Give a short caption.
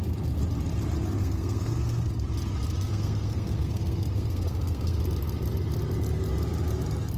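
Open-wheel dirt modified race cars running hot laps on a dirt oval. Their V8 engines are loud and continuous, rising and falling in pitch as they accelerate down the straights and back off into the turns.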